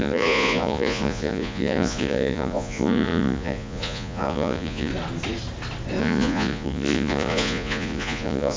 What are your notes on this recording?
The sound captures the lively atmosphere at the WDR 5 hotline just next to the broadcasting studio (on air with WDR 5 Tagesgespräch) at the Funkhaus Cologne